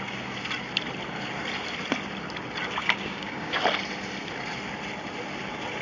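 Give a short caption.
Sea kayak being paddled: irregular splashes and drips from the paddle blades over water lapping at the hull.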